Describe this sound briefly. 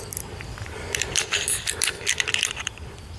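Light metallic clicks and rattles of a Petzl Grigri Plus belay device and a locking carabiner being handled.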